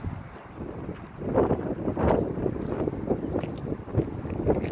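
Wind buffeting the phone's microphone: an uneven, gusty rumble that swells about one and a half seconds in and eases off near the end.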